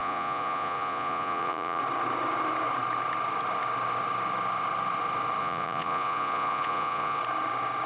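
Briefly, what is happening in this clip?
Benchtop milling machine running steadily, its small end mill cutting a slot for a locating pin in an aluminum bearing block: a constant whine over an even hiss.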